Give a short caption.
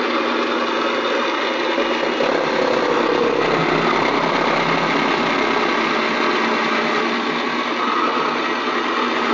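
Yonanas frozen treat maker running steadily, its motor whirring as frozen banana is pushed down the chute and ground by the spinning blade into soft-serve.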